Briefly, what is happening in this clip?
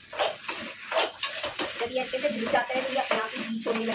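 A metal spatula stirring and scraping sabudana khichdi around a kadhai as it fries in ghee, with a quick run of scrapes and clinks against the pan.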